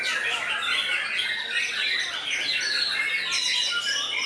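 Caged white-rumped shamas singing at a songbird contest: several birds at once in a dense, loud, unbroken stream of quick whistles, trills and chattering calls.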